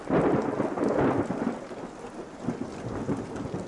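Thunder rumbling over steady rain. The rumble swells about a third of a second in and slowly dies away.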